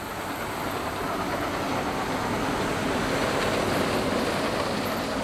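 John Deere combine harvesting corn with a 12-row corn head: a steady, dense rumble and clatter of engine and threshing machinery.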